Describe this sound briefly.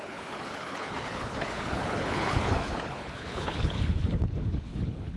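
Sea water rushing around a sailing yacht under way, with wind buffeting the microphone.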